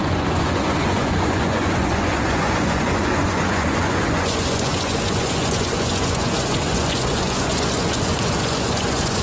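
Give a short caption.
Steady rush of the gorge's stream and a small waterfall.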